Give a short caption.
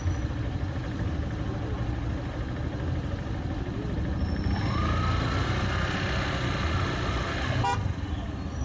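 Motorcycle riding through city traffic: a steady low engine and wind rumble.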